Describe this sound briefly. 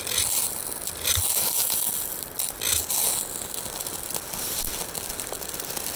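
A knife scraped in several short, quick strokes to throw sparks onto a tinder bundle.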